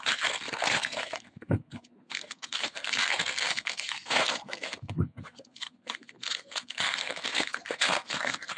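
Foil trading-card pack wrappers crinkling and crackling as they are handled and torn open, in several bursts.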